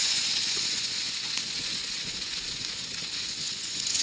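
Slices of Comté cheese sizzling as they melt in a steel frying pan over campfire embers: a steady high sizzle with small crackles, loudest right at the start and again near the end.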